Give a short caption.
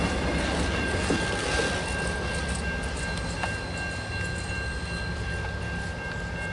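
Amtrak Piedmont passenger train pulling away, its rumble fading steadily.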